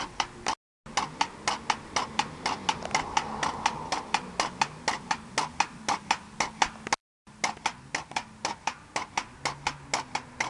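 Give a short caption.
Pogo stick bouncing on asphalt.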